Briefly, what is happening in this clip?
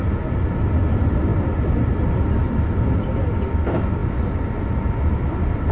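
Keikyu New 1000 series (1800 subseries) electric train running, heard from inside the front car: a steady rumble of wheels on track with a faint steady motor whine and occasional light clicks from the rails.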